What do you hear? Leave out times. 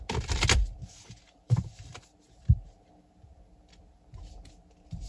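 Cards being handled and laid down on a cloth-covered table.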